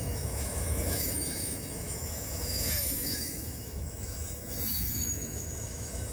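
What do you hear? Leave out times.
A Pacific National freight train of double-stacked container wagons rolling past at speed.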